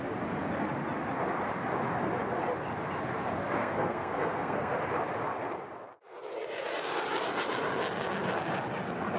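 Aircraft engine noise, a steady rushing drone. It cuts out abruptly about six seconds in and comes back at once.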